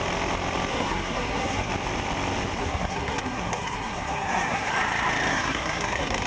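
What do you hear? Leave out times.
Racing kart engine at race pace, heard from a camera mounted on the kart, its pitch climbing slowly along the straights and dropping back several times when lifting for corners.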